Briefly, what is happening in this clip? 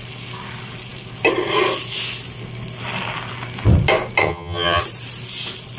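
Butter sizzling on a hot tawa while buttered burger buns are flipped over with a spatula. Scrapes and handling noises come at intervals.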